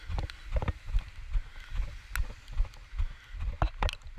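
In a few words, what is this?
footsteps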